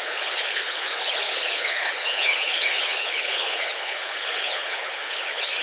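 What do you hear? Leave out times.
Outdoor background ambience with many small birds chirping and twittering over a steady soft hiss.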